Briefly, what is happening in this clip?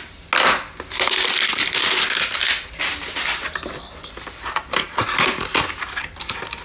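Cardboard trading-card hanger box being slit open and its silver foil inner wrapper pulled out and torn, with crinkling and tearing.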